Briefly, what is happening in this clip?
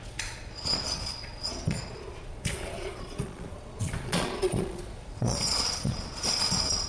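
Irregular clinking, jingling and tapping of small hard objects being handled and shaken, in short scattered bursts.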